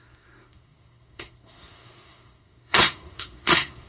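Gas airsoft pistol, a Beretta 93R replica, firing two sharp shots about 0.7 s apart near the end, with a lighter click between them and a faint click about one and a half seconds in.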